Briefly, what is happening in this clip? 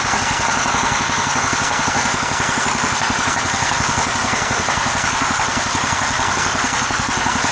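Portable sawmill's engine idling steadily, not cutting.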